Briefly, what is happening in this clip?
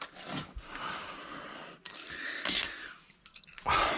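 Metal hand tools clinking and rattling as they are handled and rummaged through in a tool bag.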